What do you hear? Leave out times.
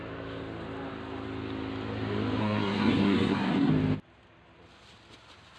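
A motor vehicle engine running close by and growing steadily louder.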